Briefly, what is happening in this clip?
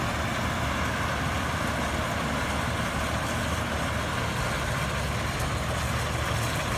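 Rice combine harvester, a crawler-tracked 4LZ-4.0ZD, with its engine and cutting and threshing machinery running steadily as it harvests paddy.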